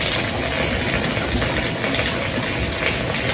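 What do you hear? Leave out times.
Chicken breast pieces and butter sizzling in a skillet, a steady frying hiss.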